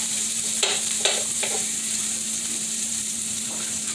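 Chopped green onions sizzling in a hot skillet with a steady hiss, and three sharp knife chops on a wooden cutting board about a second in.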